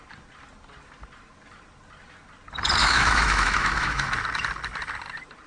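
HEXBUG VEX Robotics Gear Racer rubber-band car released on a hard floor, with one rubber band driving it through the second gear. Its plastic gear train whirs and rattles loudly for about two and a half seconds, starting suddenly about three seconds in and fading as the band unwinds.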